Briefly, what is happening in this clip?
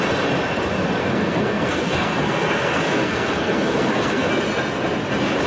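Freight cars of a long, heavy mixed-freight train rolling slowly past close by, steel wheels clicking steadily over the rail joints. The cars are a mix of flatcars, boxcars, covered hoppers and tank cars, with the train working slowly upgrade.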